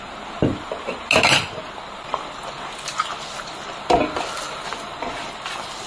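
Brass bowls and plates clinking and knocking against one another as they are handled and set down, a few times. The loudest is a sharp, ringing metallic clink about a second in. Between the clinks there are small soft sounds of rice being mixed by hand.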